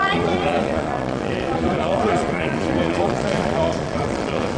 hamburg dammtor - bahnhof, eingangshalle / station, entry hall
station hamburg dammtor, entry hall, early evening, busy people
Hamburg, Germany, 21 August 2009